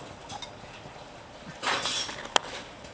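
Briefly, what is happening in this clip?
Blue plastic hamster ball wheel on its wire stand rattling and clattering in bursts as a golden hamster runs in it.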